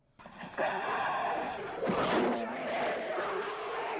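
Horror-film soundtrack of a werewolf attack: loud roaring and yelling that cut in suddenly after a moment of silence and carry on.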